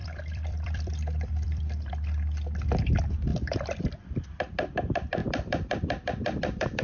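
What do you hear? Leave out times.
Liquid fertilizer mix being stirred fast with a wooden paint stir stick in a plastic measuring pitcher.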